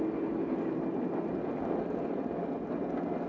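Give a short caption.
A steady mechanical drone of engines running, even and unbroken, with a faint held tone in it.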